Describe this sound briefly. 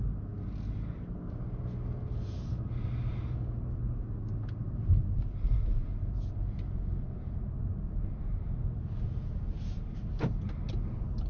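Steady low rumble of road and engine noise inside the cabin of a 2021 Infiniti QX50, its 2.0-litre turbocharged four-cylinder driving through a CVT, with a brief hiss now and then.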